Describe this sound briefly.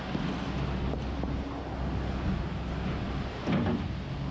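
Scania V8 truck engine running steadily, a low drone.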